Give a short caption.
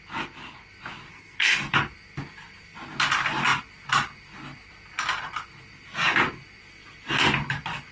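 Hard plastic toy house pieces being handled, with irregular clacks and knocks as the roof and window sections are pressed, shifted and lifted.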